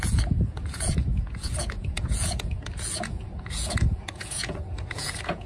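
Electrical cable being pulled and fed by hand, rubbing and scraping in irregular short strokes, with a low rumble underneath and one thump a little past three and a half seconds in.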